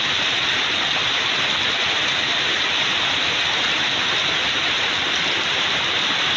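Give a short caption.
Heavy rain pouring steadily onto a flooded paved yard and garden plants: an even, dense hiss of drops splashing into standing water.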